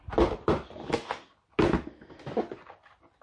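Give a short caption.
Handling noise from craft-kit packaging: a handful of short taps and rustles, spaced irregularly, with quiet gaps between them.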